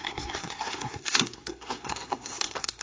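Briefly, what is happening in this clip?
Foil trading-card packs crinkling as they are handled and lifted out of a cardboard hobby box, with scattered light taps and clicks.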